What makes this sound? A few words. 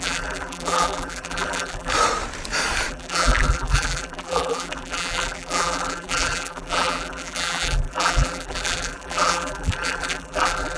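breathing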